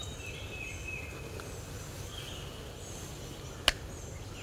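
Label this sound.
songbird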